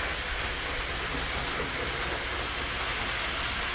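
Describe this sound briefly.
OO gauge model trains running on the layout's track: a steady, even whirring hiss of the small motors and wheels on the rails, with a low hum underneath and no change in pace.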